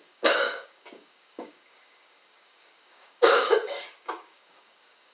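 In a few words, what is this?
cough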